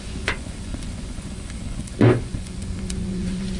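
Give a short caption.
Kindling fire crackling and popping inside a small titanium wood stove.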